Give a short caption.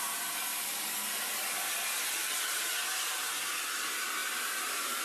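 BR Standard Class 8 steam locomotive 71000 Duke of Gloucester drawing slowly in with a coach, getting steadily louder as it approaches.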